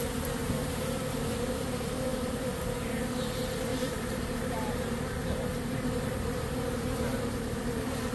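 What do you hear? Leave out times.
A honey bee swarm of about ten pounds humming steadily, the clustered bees freshly dropped onto the top bars of a hive box.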